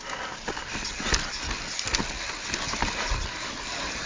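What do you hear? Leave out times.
Mountain bike ridden fast down a rough, muddy forest trail: tyres rolling over dirt and roots, with the bike rattling and clattering over the bumps throughout.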